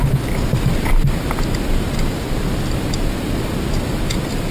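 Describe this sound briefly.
Footsteps crunching and thudding irregularly on a loose, rocky path, with small metallic clinks of via ferrata gear.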